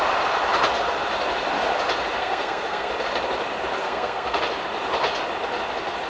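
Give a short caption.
KiHa 183 series diesel multiple unit running past and away along the line.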